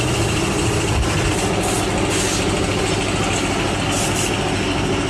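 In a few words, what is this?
machinery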